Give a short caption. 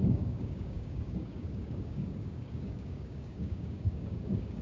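Thunder rumbling on and off over steady rain during a severe thunderstorm.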